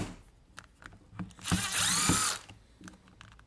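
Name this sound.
impact driver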